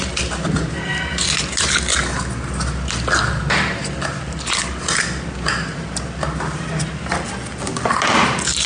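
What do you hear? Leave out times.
Slime being handled, pressed and squished by hand in a bowl, giving irregular wet pops, crackles and clicks, some in quick clusters.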